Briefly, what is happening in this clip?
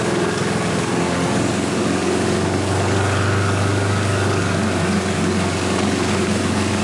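Small outboard motor pushing a folding dinghy along at speed, running steadily.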